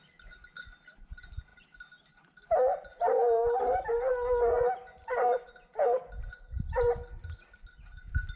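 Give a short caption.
Boar-hunting hounds baying in bouts of drawn-out, wavering cries: a pack giving tongue during a wild boar drive.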